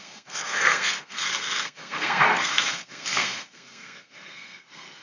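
A person slurping thick Morioka cold noodles (reimen) off chopsticks: four noisy slurps one after another, starting about half a second in and ending about three and a half seconds in.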